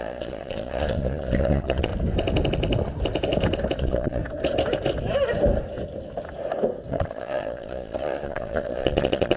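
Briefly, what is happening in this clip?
Airsoft guns firing on full auto.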